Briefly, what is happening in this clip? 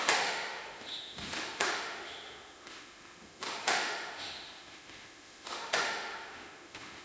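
Squash rally.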